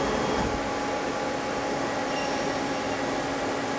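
Mazak Quick Turn 10N CNC lathe running at the start of its automatic cycle: a steady machine hum with a few held tones, without knocks or clicks.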